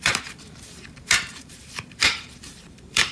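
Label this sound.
tapping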